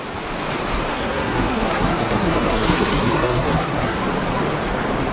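River rapids: fast whitewater rushing and churning right around the microphone.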